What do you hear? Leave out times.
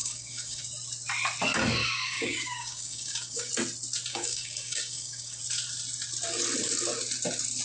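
Slotted spatula scraping and knocking against a frying pan as an omelette is turned and folded.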